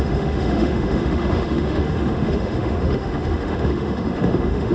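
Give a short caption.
Automatic car wash heard from inside the car.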